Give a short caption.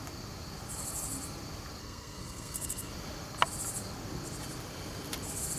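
Crickets chirping steadily, with repeated bursts of higher-pitched insect trilling. Over them, a collie tears and chews at sweet corn husks, and two sharp clicks stand out.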